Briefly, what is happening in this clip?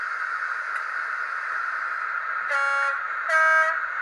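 DCC sound decoder in a Dapol N gauge Class 56 model locomotive playing the diesel idling through its tiny speaker, thin with no deep bass.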